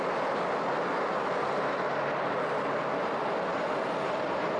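Airliner jet engines running, a steady, even noise with no change in pitch.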